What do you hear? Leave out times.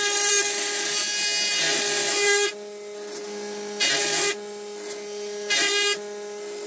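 3018 Pro desktop CNC router milling a wooden block with a small end mill in an ER11 collet.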